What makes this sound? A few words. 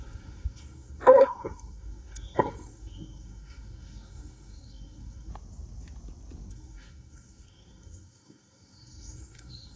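insects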